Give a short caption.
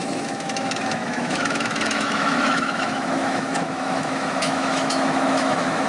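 ASV PT100 compact track loader's diesel engine running as the machine drives about, its pitch rising and falling with engine speed, with scattered clicks and knocks from the tracks and undercarriage.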